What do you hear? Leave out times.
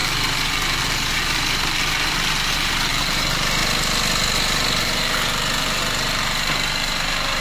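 UF600 vibrating sieve's vibration motor running with a steady mechanical hum and rattle, while water is poured onto the screen and splashes out of the outlet spout into a basin.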